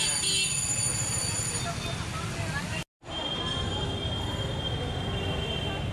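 Busy street ambience: a steady low rumble with scattered crowd voices and motorbike traffic. The sound cuts out briefly about three seconds in, then resumes.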